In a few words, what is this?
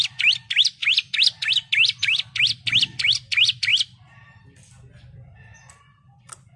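prinia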